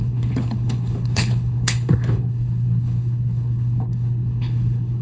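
Tarot cards being drawn and set down: a few light clicks and taps, the sharpest about one and a half and two seconds in, over a steady low hum.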